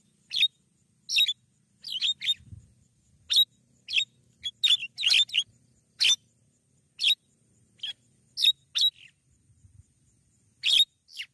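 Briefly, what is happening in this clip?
Javan myna calls.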